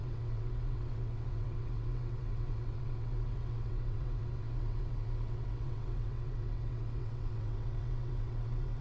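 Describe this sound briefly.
Carrier heat pump outdoor unit running, heard up close: a steady low compressor hum with the condenser fan running alongside.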